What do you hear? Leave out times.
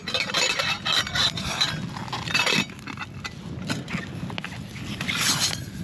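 Stainless steel camping pot and its folding wire handles clinking and clattering as it is handled on the fire.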